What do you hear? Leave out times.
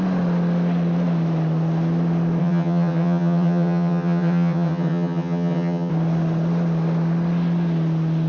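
Yamaha GP1800R SVHO jet ski's supercharged four-stroke engine running steadily at speed, its drone dipping slightly in pitch several times, over the rush of water spray and wind.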